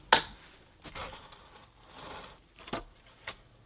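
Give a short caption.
Hatchet chopping into a thin log resting on a stump.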